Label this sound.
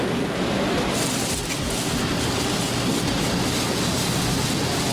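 running water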